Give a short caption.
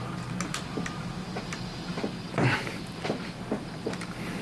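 Scattered clicks and knocks of a plastic car-audio adapter module and its cable being handled.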